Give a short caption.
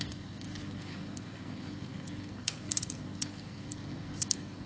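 Slices of beef rib and a cheese-topped slice of bread sizzling in a nonstick frying pan over a steady low hum.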